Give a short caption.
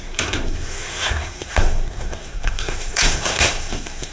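Clear plastic shrink wrap being torn and peeled off a cardboard hockey card box, crinkling and crackling, with a few sharper crackles as it is pulled away.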